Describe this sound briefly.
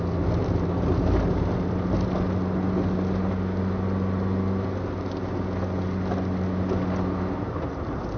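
Vehicle engine running with steady road and tyre noise while climbing a mountain road; the engine hum drops away and comes back a few times.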